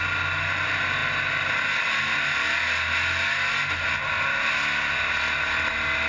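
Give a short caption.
Stock car engine running steadily, heard from inside the cockpit, its pitch wavering a little up and down without any hard revving.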